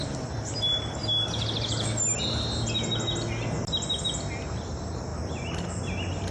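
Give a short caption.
Outdoor ambience: birds chirping in short repeated calls over a steady high insect drone and a faint low hum.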